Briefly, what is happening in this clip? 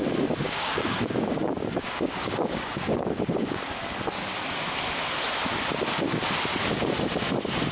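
City street traffic: cars and a bus passing, a steady wash of road noise.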